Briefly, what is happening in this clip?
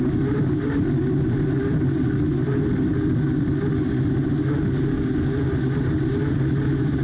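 Unlimited hydroplane's Lycoming turbine engine running steadily at racing speed, mixed with the rush of wind and spray.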